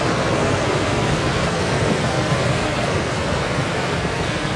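Storm wind and rain rushing through the trees: a steady, really loud rush of noise.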